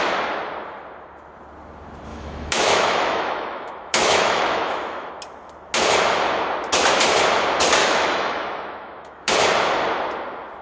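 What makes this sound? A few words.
pistol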